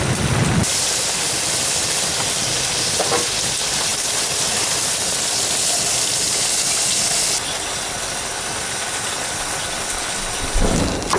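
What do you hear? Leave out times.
Heavy rain hissing through a thunderstorm.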